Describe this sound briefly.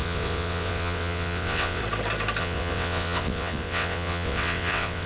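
Engine of a compact tracked loader running steadily, with scattered clunks and knocks as its grapple handles a heavy log.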